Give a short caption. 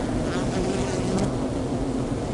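Honeybees buzzing around their wooden hives: a continuous, steady hum from the swarm, with single bees rising and falling in pitch as they fly close past.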